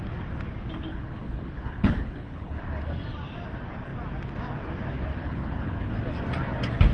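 Busy street background of traffic and a murmur of voices, with two sharp knocks, one about one and a half seconds in and one near the end.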